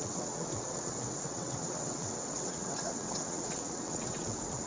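Steady rush of a fast-flowing rocky mountain stream, with a few faint clicks scattered through it.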